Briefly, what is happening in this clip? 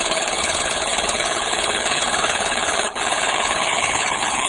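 G&G GMG42 airsoft electric gun, an MG42 replica AEG, firing on full auto.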